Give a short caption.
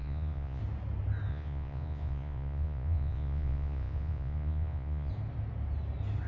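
Outdoor birdsong over a steady low rumble: crows cawing a few times and small birds giving short falling chirps now and then.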